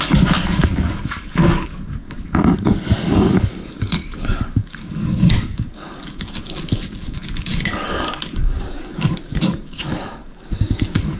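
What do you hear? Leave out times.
Fillet knife cutting and scraping between a longnose gar's hard, scale-armoured skin and its meat on a wooden cutting board: irregular crunches, scrapes and clicks.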